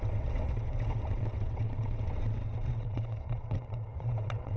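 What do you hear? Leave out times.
Steady wind buffeting and road rumble of a bicycle rolling along, picked up by a handlebar-mounted action camera's microphone, with scattered small knocks and rattles from bumps.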